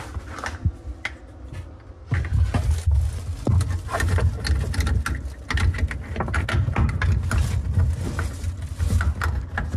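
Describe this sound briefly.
Clicking, knocking and scraping from a red plastic sink-and-faucet wrench being worked under a bathroom vanity, on the faucet's underside fittings among braided supply hoses, to tighten a faucet handle that spins all the way around.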